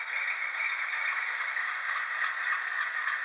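Steady locomotive sound from the LokSound Select sound decoder in an HO-scale ALCO C-628 diesel model, played through its standard dual speakers. The sound is thin, with almost no bass, and carries faint light ticks.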